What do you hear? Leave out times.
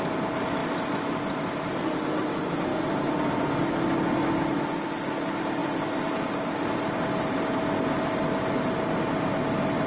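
Ferry's engine running steadily, a constant loud drone with a few held tones, heard on board the MV Pangani II during the river crossing.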